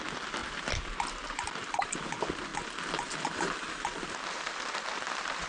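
Irregular light knocks and clicks over a steady hiss, with one sharper knock about two seconds in.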